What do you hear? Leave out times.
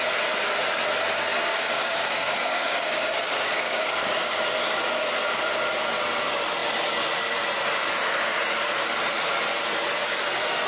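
Hand-held hair dryer running steadily: a constant rushing blow of air with a faint motor whine. It is drying a freshly brushed-on thin layer of glitter glue so the craft work can go on.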